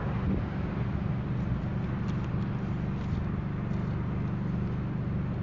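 A vehicle engine idling steadily, giving a low, even rumble, with a few faint small clicks.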